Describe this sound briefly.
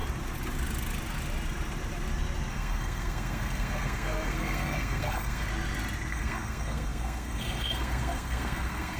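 Road traffic heard from a moving vehicle: a steady low engine and road rumble.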